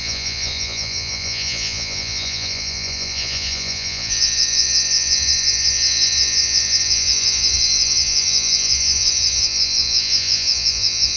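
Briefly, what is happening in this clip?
Night chorus of crickets and other insects: a dense, fast-pulsing high trill over steadier lower chirring.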